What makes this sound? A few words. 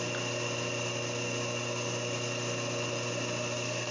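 sewing machine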